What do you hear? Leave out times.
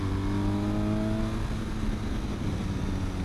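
BMW R1200GS Adventure's flat-twin boxer engine accelerating hard, its pitch rising.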